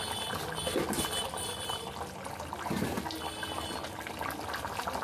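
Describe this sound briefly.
Chicken curry simmering and bubbling in an aluminium pot, with a couple of light knocks from the pot or a container lid.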